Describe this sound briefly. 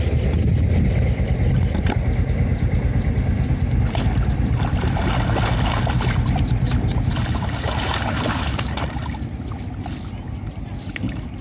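Muddy shallow water splashing and sloshing as a large catfish is grabbed and wrestled by hand.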